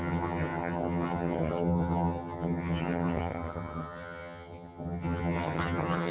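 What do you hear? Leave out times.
Scuba diver breathing through a regulator underwater, heard close up.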